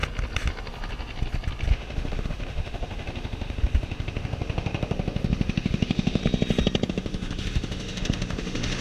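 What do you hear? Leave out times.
Helicopter flying low overhead.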